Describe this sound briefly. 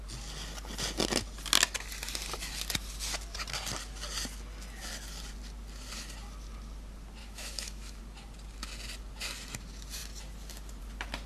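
Mini wood lathe turning a wooden blank while a cutting tool scrapes and shaves the spinning wood, in uneven scratchy bursts.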